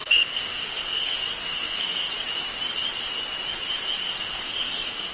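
Rainforest ambience: a steady, high-pitched insect drone over a faint hiss.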